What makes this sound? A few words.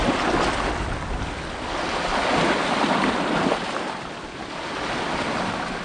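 sea waves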